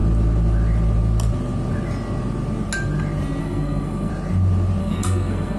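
A metal spoon clinking against glass three times, sharp and brief, as custard is scooped from a glass bowl and spooned into a glass tumbler.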